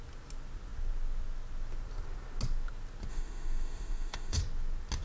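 A few sparse, light clicks of small knife parts being handled: the pivot hardware being fitted into the raw-aluminum handle scales of a Benchmade Griptilian folding knife. The two sharpest clicks come about two seconds apart.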